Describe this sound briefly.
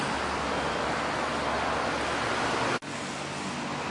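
Road traffic noise: a steady wash of passing vehicles over a low engine rumble.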